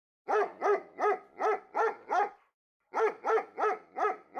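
A dog barking in two quick runs of about six barks each, about three barks a second, with a short pause between the runs.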